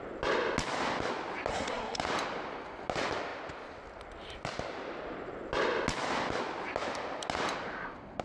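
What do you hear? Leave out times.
Shotguns firing repeatedly at driven pheasants, some thirty shots, a few loud and close and most farther off, each trailing an echo off the wooded hillsides.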